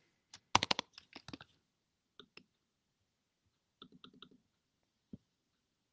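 Computer keyboard keystrokes and mouse button clicks: a quick cluster of key taps about a second in, then a pair of clicks and a fast run of four clicks, with a last single click near the end.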